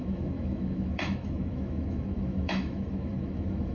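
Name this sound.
metronome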